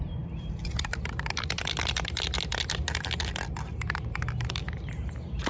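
Aerosol spray-paint can being shaken, its mixing ball rattling in a fast run of clicks for about three seconds. One sharp snap near the end as a can's plastic cap is pried off.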